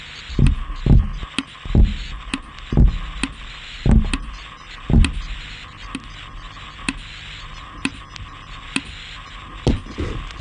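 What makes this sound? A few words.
knocking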